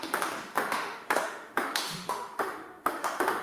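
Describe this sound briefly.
Table tennis backhand rally: the ping-pong ball clicks off the rubber paddles and bounces on the table in a quick, even rhythm.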